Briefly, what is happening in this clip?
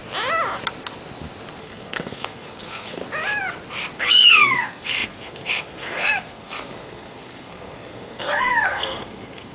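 Four-day-old Maine Coon kittens mewing: a string of short, high calls, each rising and falling in pitch.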